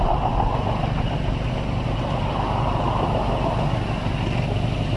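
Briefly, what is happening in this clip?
Miniature railway train running steadily along its track, heard from one of the riding cars: a continuous low rumble of the locomotive and the wheels on the rails.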